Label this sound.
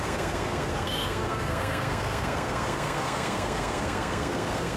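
street ambience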